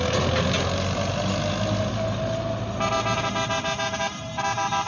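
Tractor engine running as it pulls a trailer past, with a slowly rising engine note; about three seconds in, a vehicle horn sounds in several blasts.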